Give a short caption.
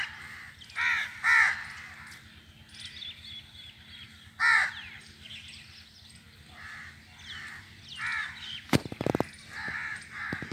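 Crows cawing over and over.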